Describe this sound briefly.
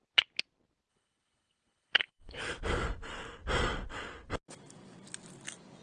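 A few sharp clicks.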